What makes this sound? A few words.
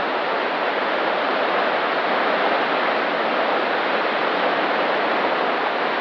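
ocean waves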